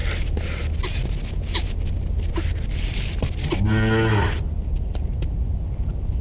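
A cow lowing once: a short, low moo about three and a half seconds in, over scattered faint clicks.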